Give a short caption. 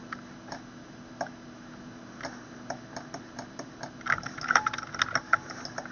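Scattered clicks of a computer mouse and keyboard over a steady low hum.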